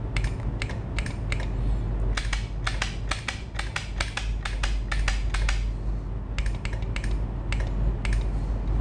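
Wall light switches pressed on and off again and again, each press clicking along with the relay controller switching the lamp: a busy run of sharp, irregular clicks over a low steady hum.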